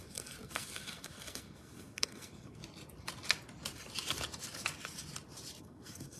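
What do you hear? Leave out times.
Sheet of paper being folded and creased by hand: irregular rustling and crinkling with short, sharp creasing strokes throughout.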